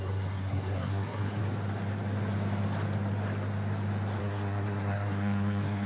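Steady low drone of the boats' diesel engines, with water rushing between the two hulls as the bunker boat runs alongside the barge under way.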